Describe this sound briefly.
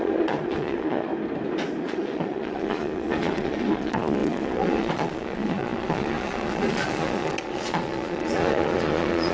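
Passenger train carriage running on the rails, heard from inside the coach: a steady rumble with frequent clicks and clacks of the wheels over rail joints.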